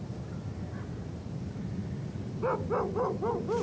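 A dog barking in a quick run of about six short barks, roughly four a second, starting a little past halfway.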